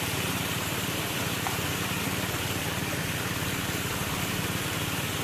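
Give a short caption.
Small engine of a 2-inch suction gold dredge running steadily, with water splashing as a dog runs through the shallow creek.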